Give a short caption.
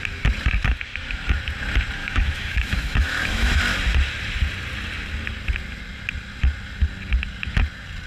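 Loose snap-in GoPro mount rattling and knocking on an ATV riding over rough gravel.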